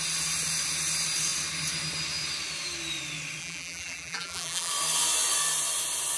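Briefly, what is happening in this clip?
Electric wet tile saw cutting concrete pavers.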